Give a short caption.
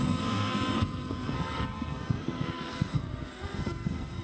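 Radio-controlled model helicopter flying aerobatics overhead.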